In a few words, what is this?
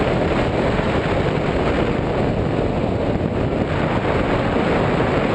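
wind noise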